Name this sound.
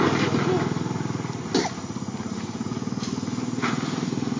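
motorcycle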